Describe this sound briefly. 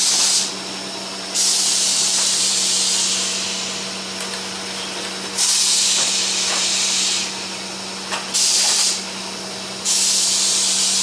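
Plastic vacuum forming machine running.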